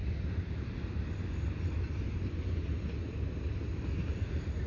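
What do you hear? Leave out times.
Freight train passing at a distance: a steady low rumble with no breaks.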